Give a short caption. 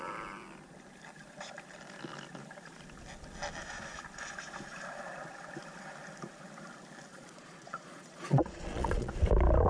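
Underwater sound recorded through a camera housing while spearfishing: a muffled, fairly quiet stretch of water noise.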